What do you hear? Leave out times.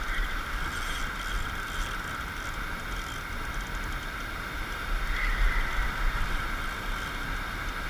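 Surf breaking on the beach.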